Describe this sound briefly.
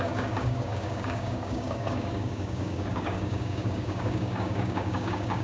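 Electric meat grinder running with a steady motor hum while it grinds soap into crumbs, with scattered crackles.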